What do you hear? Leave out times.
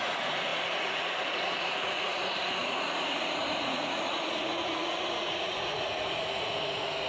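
Four-person Seago liferaft inflating from its compressed-gas cylinder.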